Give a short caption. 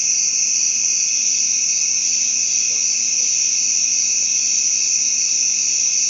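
Night insect chorus: crickets trilling steadily and high-pitched.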